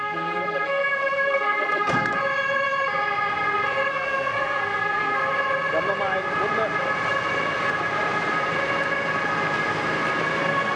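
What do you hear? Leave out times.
A loud, steady tone of several pitches sounding together, held throughout like a whistle or horn.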